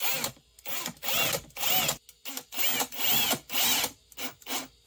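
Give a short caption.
A 24-volt brushless cordless drill driving screws through a plastic manifold's mounting ears into plywood, run in many short trigger bursts with the motor speeding up and slowing down.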